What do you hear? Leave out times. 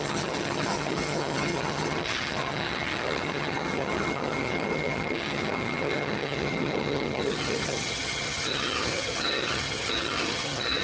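NSWGR 32 class steam locomotive 3237 and its tender rolling slowly past, wheels knocking over rail joints amid hissing steam.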